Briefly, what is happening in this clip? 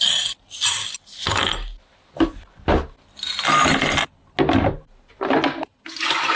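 Kitchen prep sounds: clinks and knocks of yam pieces and dishes, and rushes of ingredients and water poured into the jug of a heated high-speed blender. Two short high beeps from the blender's controls follow.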